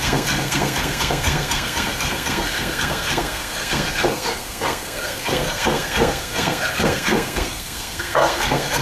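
Chef's knife chopping parsley on a wooden cutting board: a fast, irregular run of light taps, several a second.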